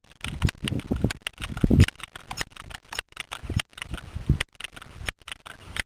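Irregular small clicks and light knocks from a Crosman 1377 pump pellet pistol being handled between shots, the strongest knock about one and a half seconds in.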